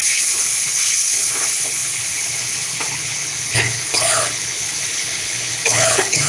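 Tomato-onion masala sizzling in hot oil in a metal kadhai, with a little water just added, giving a steady hiss. Two brief louder noises stand out about three and a half and five and a half seconds in.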